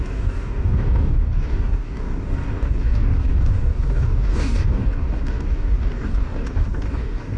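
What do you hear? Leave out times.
Downhill mountain bike riding fast down a dirt trail: a steady rumble of tyres over dirt and roots, wind rushing over the GoPro's microphone, and the bike rattling, with a couple of sharp clacks from hits on the trail.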